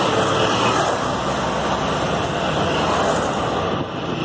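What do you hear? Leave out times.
Heavy, slow-moving highway traffic heard from a car: a steady rush of engines and tyres.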